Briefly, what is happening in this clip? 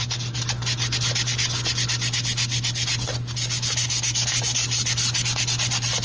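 Hand-sanding the plastic body of a Chrysler 300 model kit to prep it for primer: a continuous hissing rub of back-and-forth strokes, broken by many short pauses between passes.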